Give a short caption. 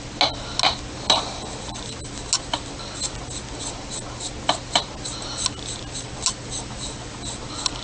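Irregular light taps and clicks, about a dozen sharp ones, as small wooden craft pieces and tools are handled and set down on a plastic cutting mat, over a faint steady low hum.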